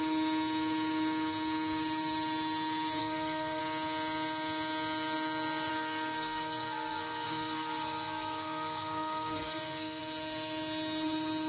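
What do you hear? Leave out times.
CNC router spindle running at high speed: a steady high-pitched whine with a hiss above it.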